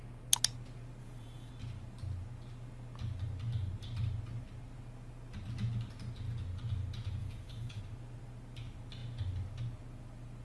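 Typing on a computer keyboard: irregular runs of light keystrokes, with two sharp clicks just after the start, over a steady low hum.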